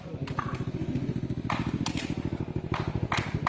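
A small engine idling with a rapid, even pulse, and several sharp pops of a sepak takraw ball being kicked back and forth, starting about one and a half seconds in.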